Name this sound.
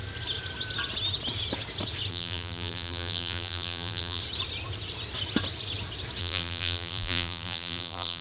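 bread dough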